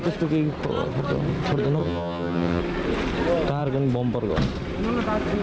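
Several people talking, their voices overlapping, over a steady background hum.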